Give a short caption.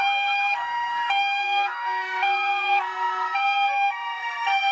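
Several fire-vehicle sirens sounding at once, loud.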